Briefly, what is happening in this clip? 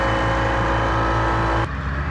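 Heavy diesel forklift engine running steadily as it drives down the road, heard from a vehicle following close behind, with a steady droning note.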